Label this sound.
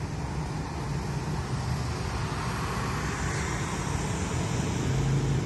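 engine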